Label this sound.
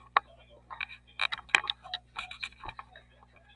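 camera handling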